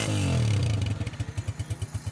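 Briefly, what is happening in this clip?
Honda CG125's single-cylinder four-stroke engine running: revved with the throttle so the pitch rises and falls.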